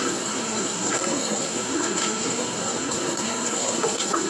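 Spoon stirring cut nopales into a pot of thick tomato-chipotle sauce: faint wet squishing with a few light, scattered clicks of the spoon.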